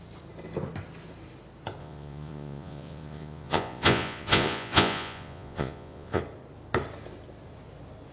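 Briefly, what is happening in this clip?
Hammer knocking a tube into the nozzle of a Chevrolet Epica's cracked plastic coolant expansion tank. About a dozen sharp, irregular taps.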